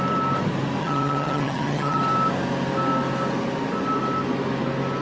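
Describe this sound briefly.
Cat 330D tracked excavator on the move.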